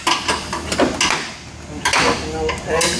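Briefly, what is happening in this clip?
A series of irregular sharp clicks and knocks: a screwdriver prying the plastic retaining pegs of a pickup's upper front plastic trim panel loose, and the panel knocking as it comes free.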